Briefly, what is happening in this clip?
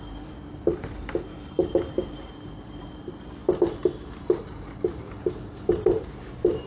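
Dry-erase marker writing on a whiteboard: a string of short, separate strokes as an equation is written out, over a faint steady hum.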